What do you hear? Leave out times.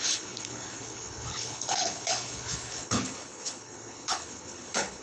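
A metal spoon working through thick chocolate syrup in a milk pan.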